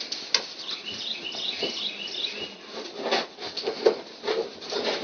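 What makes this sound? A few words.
snow footsteps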